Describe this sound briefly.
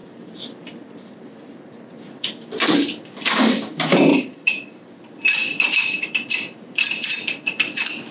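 Pipe wrench tightening a threaded steel pipe union: clusters of metal clinks and scrapes as the jaws bite and are reset on the fitting, in four bouts with short pauses between.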